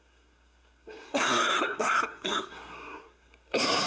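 A woman coughing into a lectern microphone: a fit of about four hard coughs, starting about a second in, the last near the end.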